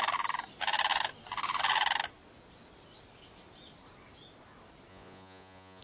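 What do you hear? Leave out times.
Bird calls.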